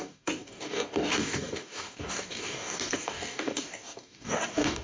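Cardboard box being opened by hand: packing tape slit with a pointed tool, then the flaps pulled open, in irregular scrapes, scratches and small clicks.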